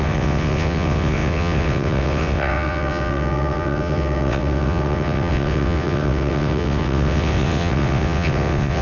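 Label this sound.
church bell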